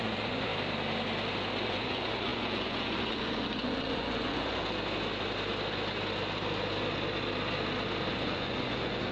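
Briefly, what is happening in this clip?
Forklift engine running steadily at an even speed.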